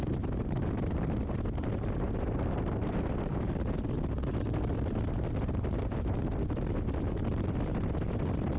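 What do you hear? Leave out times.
Steady wind buffeting on the microphone of a motorcycle-mounted camera, mixed with the motorcycle's engine and road noise as it rides along.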